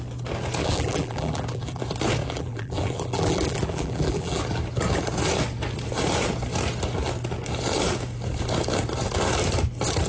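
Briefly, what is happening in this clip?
Brown wrapping paper being torn and crumpled off a taped cardboard box, in irregular rustles and sharp rips.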